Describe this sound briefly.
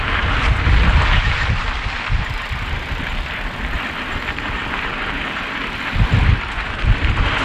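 Mountain bike riding a dry dirt trail: tyres hissing and crackling over grit, with gusty wind rumble on the microphone.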